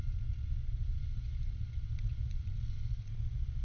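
Oxy 3+ electric RC helicopter flying some way off, heard as a faint steady high whine under a loud, steady low rumble.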